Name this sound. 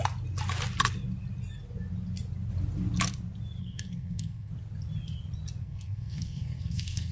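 leaves rustling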